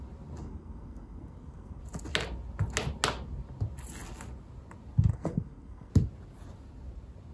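Wooden pencil cracking and splintering under a stiletto boot heel: a few sharp cracks between about two and three and a half seconds in. Then come dull knocks as the heel and sole come down on the laminate floor.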